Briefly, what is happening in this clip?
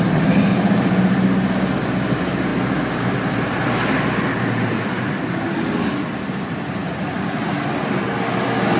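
City street traffic with engines running steadily.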